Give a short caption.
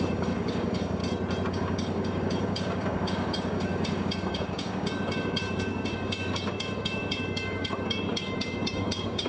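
Miniature park train running along its track, a steady low drone underneath.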